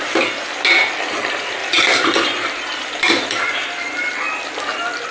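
Metal ladle stirring chicken curry in a stainless steel pot, scraping and clinking against the pot's side, over a steady sizzle from the pan. Sharp clinks come about once a second, the loudest about half a second in.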